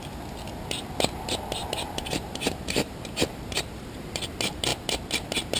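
The spine of a Swiss Army knife's saw blade scraped again and again down a Firefly ferrocerium fire-steel rod, striking sparks: a run of faint, short scrapes, about three or four a second, with a short pause near the middle.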